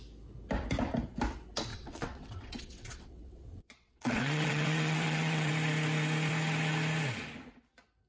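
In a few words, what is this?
mixer grinder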